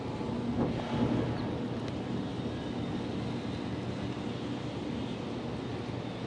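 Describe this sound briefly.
Steady outdoor noise of wind and distant traffic with a low hum.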